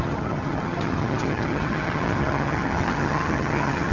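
Steady low engine rumble with no distinct events.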